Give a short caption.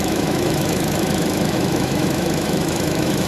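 Small portable engine of a trackside power unit running steadily.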